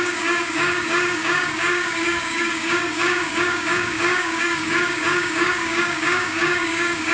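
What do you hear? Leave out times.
Countertop blender running at high speed, pureeing cooked pumpkin and water into soup: a loud, steady motor whir with a regular pulsing churn.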